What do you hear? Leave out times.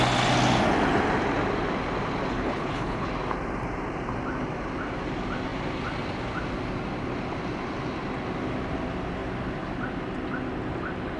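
Scania K400 coach's diesel engine running as the bus drives off, amid road traffic.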